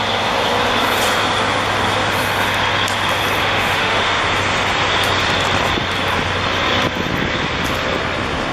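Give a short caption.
Distant diesel locomotive engine running steadily as a train comes onto a long bridge.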